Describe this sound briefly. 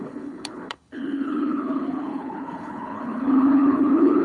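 A children's alarm clock's small built-in speaker playing its preset alarm sounds one after another. A noisy first sound is followed, after a brief break, by one with a slowly rising tone over a low rumble, the loudest part. After another break comes a steady hiss.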